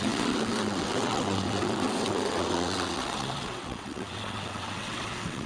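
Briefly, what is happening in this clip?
Land Rover Discovery driving through a muddy pond: the engine runs under load while water churns and splashes around the wheels.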